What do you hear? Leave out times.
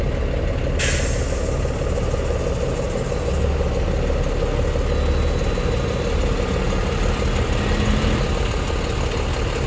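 Heavy truck's engine running steadily as it drives, with a continuous low rumble of engine and road noise. Two air-brake hisses cut through it.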